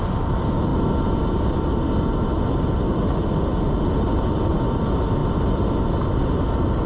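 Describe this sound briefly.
Riding noise from a Talaria Sting electric dirt bike: steady wind rush on the microphone with a constant high whine over it.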